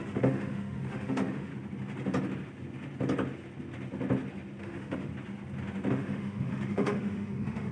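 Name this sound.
washing machine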